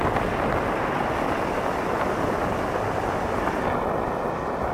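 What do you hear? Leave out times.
Two F-22 Raptors' F119 turbofan engines and a propeller warbird flying past in formation.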